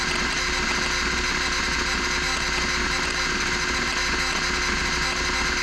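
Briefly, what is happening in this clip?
Miniscribe 3425 20 MB MFM hard drive seeking under a benchmark: its stepper-motor head actuator chatters with rapid irregular ticks over the loud, steady spindle hum during random seeks.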